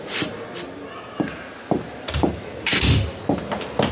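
Footsteps on a hard floor, about two steps a second, with one louder, deeper thump about two and a half seconds in.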